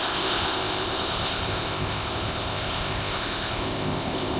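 Airbus A330-800's Rolls-Royce Trent 7000 turbofan engines running steadily with a faint steady hum as the airliner rolls along the ground.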